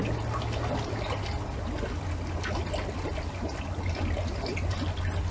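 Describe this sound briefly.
Hands sloshing and splashing in shallow pond water while a water plant with its root ball is pressed into the substrate.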